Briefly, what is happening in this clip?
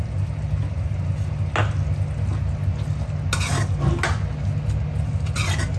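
Spoon stirring and scraping chicken in a cooking pot: a few short scrapes and clinks over a steady low hum.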